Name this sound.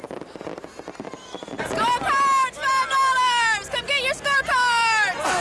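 fireworks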